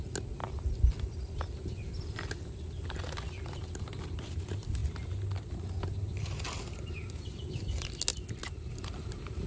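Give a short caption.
Snail shells, chilies and leaves being handled and placed in a bamboo basket.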